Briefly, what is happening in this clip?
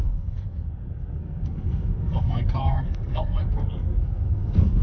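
Steady low road and engine rumble inside a moving car's cabin.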